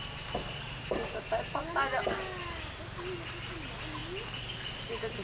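Near-quiet forest background with a steady thin high whine, a few soft clicks, and a brief faint bird call about two seconds in.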